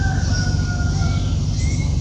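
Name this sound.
rooster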